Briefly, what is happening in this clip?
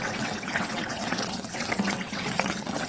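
Fish curry in coconut milk simmering in an open pan, a dense, irregular patter of small bubbles popping.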